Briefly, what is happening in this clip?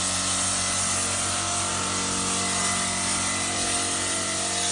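After a moment of silence, a steady hum.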